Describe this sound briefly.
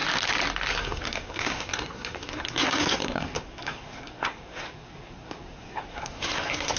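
Clear plastic zip-top bag crinkling and rustling in irregular bursts as it is handled and filled with sliced vegetables.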